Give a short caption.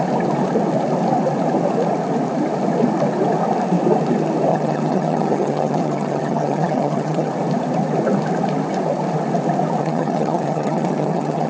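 Steady, muffled underwater ambient noise of moving water.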